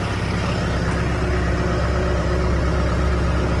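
2013 JLG G9-43A telehandler's diesel engine idling steadily, a low, even running sound.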